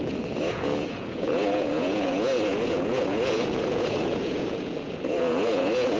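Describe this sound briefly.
Enduro dirt bike engine revving up and down continuously under hard riding, its pitch constantly rising and falling. Frequent knocks and clatter come from the bike hitting rough ground.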